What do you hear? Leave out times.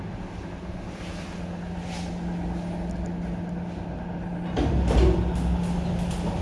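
Old Toshiba bottom-drive traction lift arriving at a landing: a steady hum.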